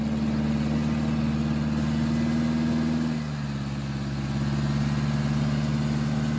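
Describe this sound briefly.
Toyota Land Cruiser hardtop engine running at raised revs under load as it winches and climbs out of deep mud, its pitch rising and falling slowly in long steady stretches.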